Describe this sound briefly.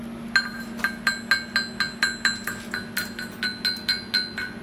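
Steel chipping hammer striking slag off an E7018 stick-weld bead on steel pipe, with sharp ringing metallic taps. A few scattered strikes come first.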